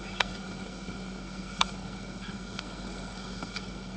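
Two sharp ticks about a second and a half apart, with a few fainter ticks after them, over a steady low hum.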